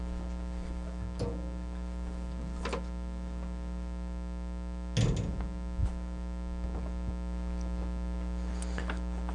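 Steady electrical mains hum with a few scattered knocks, the loudest about halfway through. Paper rustles near the end as an instruction sheet is handled.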